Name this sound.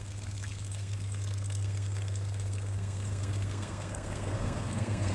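pouring water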